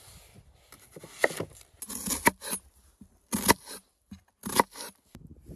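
Kitchen knife cutting a peeled onion on a wooden cutting board: several separate cuts, about a second apart.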